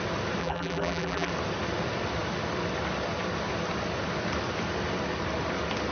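Pot of fish soup at a rolling boil, bubbling steadily.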